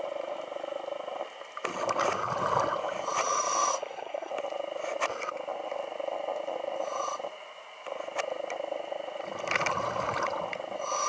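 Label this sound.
scuba breathing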